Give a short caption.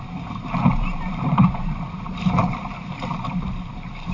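Water rushing and slapping against the hull of a Hobie Tandem Island sailing trimaran under way, with wind on the microphone.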